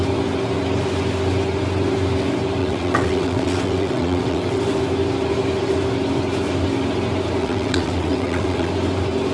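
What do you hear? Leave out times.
Hot oil with cumin seeds and ground spices sizzling in a metal kadhai, over a steady background hum.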